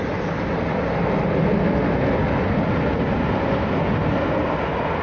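Belgian F-16A MLU jet fighter's single engine heard from the ground as a steady, loud jet roar that swells slightly about one and a half seconds in.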